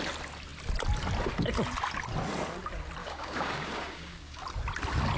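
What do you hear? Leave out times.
Shallow seawater splashing and sloshing irregularly as a plastic basin holding freshly caught fish is dipped and swirled in it.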